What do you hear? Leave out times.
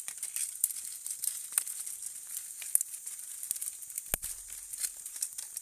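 Small fire of dry sticks crackling and popping, with sticks and dry leaves being handled around it.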